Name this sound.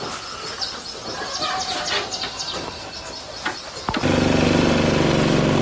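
motorcycle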